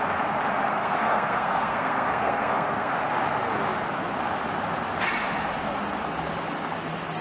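Cars driving slowly along a wet street: a steady hiss of tyres on the wet surface mixed with engine noise, easing a little in the second half. A short click comes about five seconds in, and a low steady engine hum sets in near the end.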